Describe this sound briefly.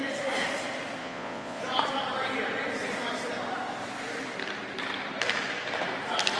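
Voices talking in an echoing ice rink, with a few sharp knocks from goaltender training on the ice.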